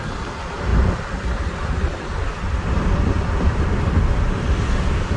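Steady low road rumble and hiss inside a 2003 Honda Element's cabin, driving at highway speed on a rain-soaked road.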